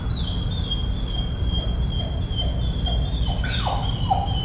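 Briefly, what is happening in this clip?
Dog whining in a run of short, high-pitched whines, in frustration, over a steady low background rumble.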